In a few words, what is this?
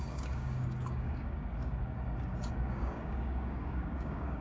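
chewing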